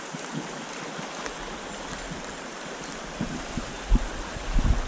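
Flowing water of a small trout stream, a steady rush. In the second half, irregular low rumbles and thumps come over it.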